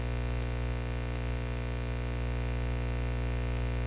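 Steady electrical mains hum with its overtones, picked up by the recording setup, with a few faint clicks.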